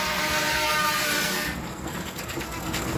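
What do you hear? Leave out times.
Large steam-tractor-driven circular sawmill blade cutting through a log.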